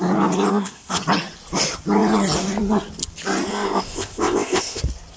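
A dog growling and whining in a string of short, rough calls, each held at a steady low pitch, with small clicks between them.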